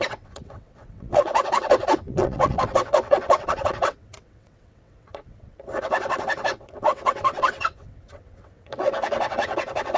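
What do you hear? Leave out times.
An upturned belt sander runs steadily, its motor pitch dipping slightly as a small wooden piece is pressed against the belt.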